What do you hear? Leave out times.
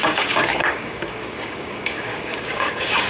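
Metal spoon beating a thick flour batter in a stainless steel bowl.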